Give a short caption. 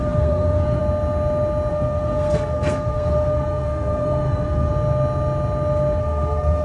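Cab interior of a moving freight train: a steady low running rumble with a steady high tone that holds the same pitch.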